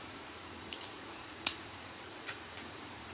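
Plastic Lego bricks clicking as small pieces are handled and pressed onto a model: a handful of sharp, short clicks at irregular times, the loudest a little under one and a half seconds in, over a faint steady low hum.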